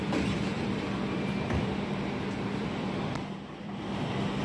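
Interior of a TTC streetcar at a stop: the folding doors close with a few sharp mechanical clunks over a steady hum from the car's equipment.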